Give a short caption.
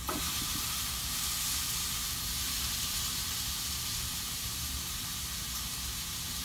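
Pieces of beef roast sizzling as they sear in a hot pan.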